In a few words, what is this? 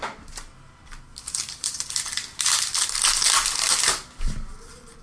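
plastic wrapper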